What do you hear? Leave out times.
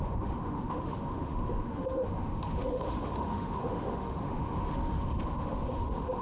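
Muffled churning water noise picked up by a camera under water while snorkeling.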